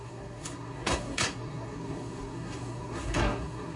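Microwave oven running with a steady hum as it melts butter. Two sharp knocks come about a second in, then a longer thud and rustle near the end as the refrigerator door is opened.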